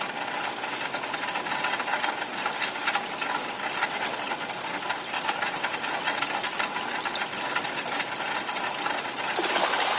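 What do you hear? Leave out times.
Steady rush of running, splashing water in a garden pond.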